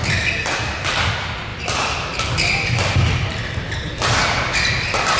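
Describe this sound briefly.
Badminton singles rally.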